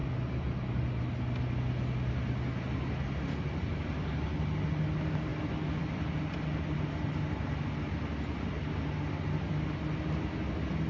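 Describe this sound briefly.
Tour bus heard from inside the cabin while descending a mountain road.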